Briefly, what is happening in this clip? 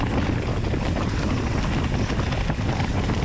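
Wind buffeting the microphone of a mountain bike descending at speed, over the rolling of knobby tyres on a leaf-covered dirt trail.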